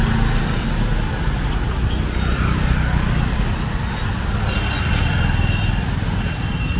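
Busy street traffic: motor vehicles running and passing close by, with a brief high steady tone about four and a half seconds in.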